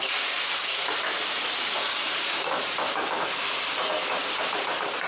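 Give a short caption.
Stir-frying in a hot wok: oil sizzling steadily, with frequent clicks and knocks of the spatula against the wok.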